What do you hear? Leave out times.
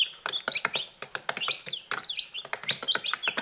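A brood of day-old chicks peeping: a constant stream of short, high, falling peeps from many birds at once.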